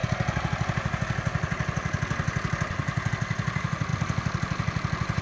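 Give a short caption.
Honda GX160 5.5 hp single-cylinder engine running steadily, belt-driving an air blower used to aerate live seafood.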